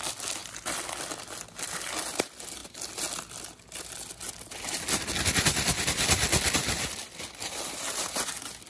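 Plastic courier mailer bag crinkling and rustling as it is pulled open by hand and the plastic-wrapped parts inside are handled. It is loudest a little after halfway through.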